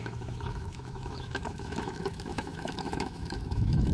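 A harnessed horse walking on dirt while dragging a pair of pole false shafts: irregular light clicks and scuffs of hooves, harness and shaft ends on the ground. A low rumble comes up near the end.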